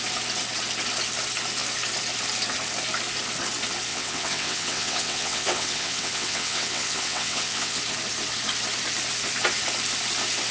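Cornmeal-dredged catfish fillets deep-frying in hot grease in a Dutch oven: a steady, even sizzle. The cook calls it a good fry, meaning the grease is hot enough. A couple of faint clicks come about five and a half and nine and a half seconds in.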